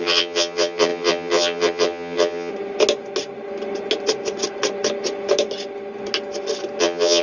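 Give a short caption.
A cleaver chopping and slicing raw pork belly on a wooden chopping board.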